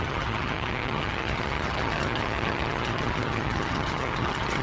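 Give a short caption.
Rain falling steadily on a sheet-metal roof.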